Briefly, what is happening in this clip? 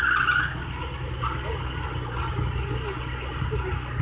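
Car engine running steadily with a low rumble.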